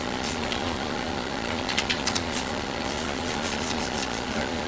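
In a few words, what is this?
computer keyboard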